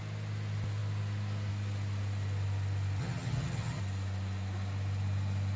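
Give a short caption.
Heavy diesel engines of a Cat D6D crawler bulldozer and a Hitachi Zaxis 200 excavator running at work, a steady low drone with only small dips in the engine note.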